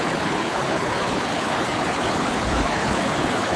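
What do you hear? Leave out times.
Mountain creek running over rocks.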